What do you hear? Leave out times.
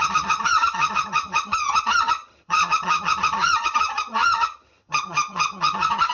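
RedBone goose call blown in the clear-air style: rapid strings of goose clucks, the machine-gun cluck run together with yodels.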